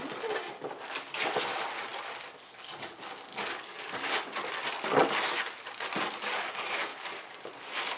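Gift wrapping paper being torn off a box and crumpled, in irregular rustling bursts.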